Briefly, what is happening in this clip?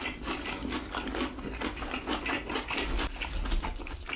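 Close-miked chewing of Cheetos-crusted fried chicken and cheese sticks.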